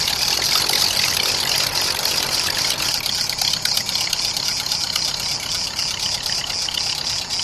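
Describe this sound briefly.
Engine and propeller of a Preceptor Ultra Pup ultralight running steadily, heard as an even, noisy rush with a light crackle.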